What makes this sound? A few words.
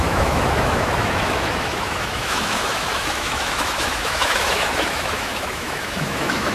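ocean waves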